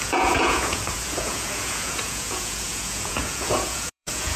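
Raw onion slices being laid into a baking dish: two light knocks against the dish about half a second in, then a couple of fainter taps over low background hiss.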